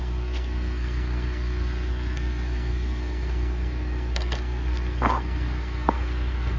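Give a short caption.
Steady low engine drone of pipe-bursting equipment running while new pipe is pulled through the split old line.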